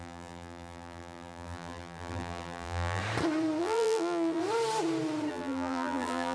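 Opel Corsa engine exhaust blowing through a bicycle inner tube stretched over the tailpipe, the homemade 'F1 sound' trick. A low idle rumble gives way, as the engine is revved, to a loud buzzing whine from the rubber tube that jumps up in pitch twice, about a second apart, then slowly falls again.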